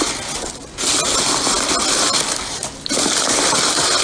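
Foam packing peanuts and plastic wrapping rustling and crinkling as a hand rummages through a shipping box. It comes in three stretches, with short pauses about a second in and about three seconds in.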